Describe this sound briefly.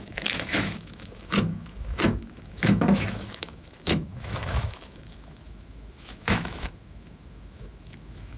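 Glossy slime mixed with small beads being stretched, folded and pressed by hand: sticky crackling and popping in bursts, with short quiet gaps between handlings.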